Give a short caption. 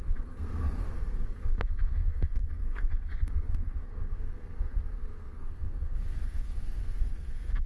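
A mountain bike rolling fast over a dirt and rock singletrack, with heavy wind rumble on the microphone and scattered knocks and rattles from the bike over roots and stones.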